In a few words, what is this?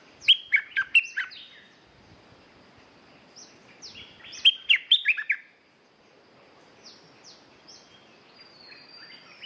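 bulbul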